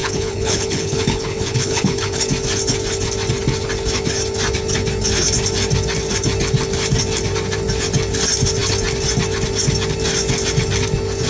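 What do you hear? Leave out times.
A silicone spatula stirs dry granulated sugar in a granite-coated nonstick saucepan, making a faint gritty scraping in quick, irregular strokes as the sugar is heated for caramel. A faint steady hum runs underneath.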